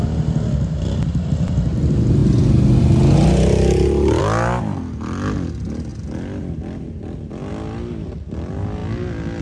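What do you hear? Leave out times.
ATV engine revving as it churns through deep water.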